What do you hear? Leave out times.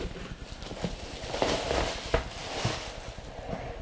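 Thin plastic bag crinkling and rustling as a padded carrying case is slid out of it, with irregular small knocks from handling the case on a counter.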